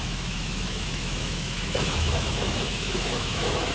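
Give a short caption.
Steady hiss of a self-serve car wash's high-pressure rinse wand spraying water onto a truck, over a low steady hum from the wash pump.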